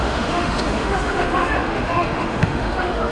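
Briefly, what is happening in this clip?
Distant players' voices calling out across an outdoor football pitch over a steady background noise.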